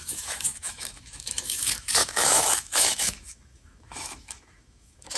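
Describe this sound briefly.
Packaging being torn and handled open by hand: irregular tearing, scraping and rustling with scattered sharp knocks, and a few longer tearing stretches.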